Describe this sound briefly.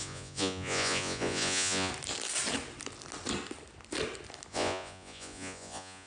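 Hands squeezing, folding and stretching soft slime with small beads mixed in, making a rapid run of wet, sticky crackles and pops.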